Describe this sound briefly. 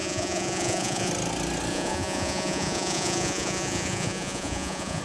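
Small petrol go-kart engines running steadily, their pitch wavering up and down as the karts drive.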